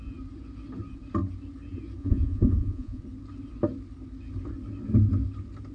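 Outboard motor running steadily at trolling speed, with a low hum under it, while about five sharp knocks and thumps sound on the boat, the loudest about two and a half and five seconds in, as a landing net is swung aboard.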